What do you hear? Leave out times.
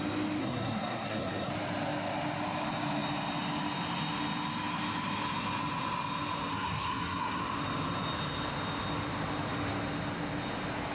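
Jet engine noise from a KLM Boeing 747-400's four General Electric CF6-80C2 turbofans at taxi thrust: a steady whine over a rushing roar.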